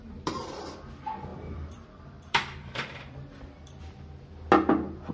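Metal spatula knocking and scraping against an aluminium wok as leafy greens are stirred. Near the end comes a louder clank as the wok's aluminium lid is put on, then a few light clicks.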